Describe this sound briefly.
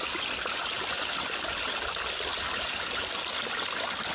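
River water rushing through a sluice box with gravel being scooped in at its head.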